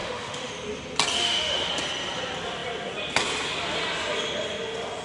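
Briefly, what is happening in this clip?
Badminton rackets striking shuttlecocks in a large echoing sports hall.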